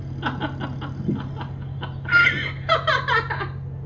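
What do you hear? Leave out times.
A man's stifled laughter: a run of short snickers.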